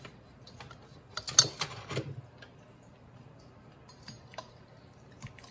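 Small hand tools and metal parts being handled and set down on a silicone work mat: scattered light clicks and taps, with a louder cluster of clatter about one and a half seconds in.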